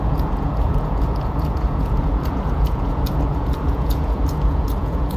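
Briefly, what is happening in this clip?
Siberian husky puppy lapping yogurt from a small paper cup.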